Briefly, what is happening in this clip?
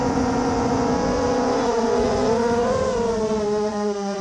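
Brushless motors and propellers of a 250-size FPV racing quadcopter, heard from the onboard camera.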